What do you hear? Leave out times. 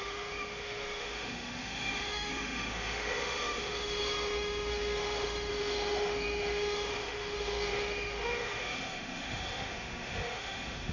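Radio-controlled scale MD 520 helicopter in flight: its rotor and motor run together with the scale turbine whine played by an onboard Aerosound sound module. The steady whine grows louder and softer as the model flies nearer and farther away.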